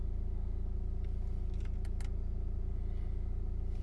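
Audi A4 2.0 TDI diesel engine idling steadily, a low rumble heard from inside the cabin. A few light clicks of dashboard buttons being pressed come in the middle.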